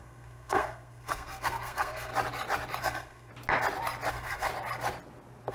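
Chef's knife dicing charred poblano peppers on a wooden cutting board: rapid soft taps of the blade against the board, with two sharper knocks about half a second in and about three and a half seconds in.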